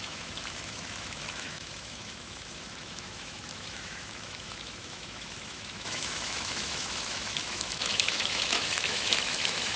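Chicken karahi sizzling and frying in a steel wok, a steady hiss that gets louder about five and a half seconds in and brighter a couple of seconds later.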